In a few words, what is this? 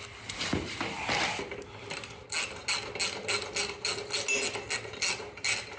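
ratchet wrench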